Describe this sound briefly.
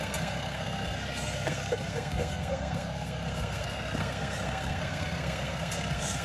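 John Deere tractor engine running steadily as it pulls a water-wheel transplanter at low field speed.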